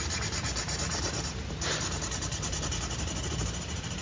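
Felt-tip marker colouring on paper: faint, quick back-and-forth strokes, many a second, with a brief pause about one and a half seconds in.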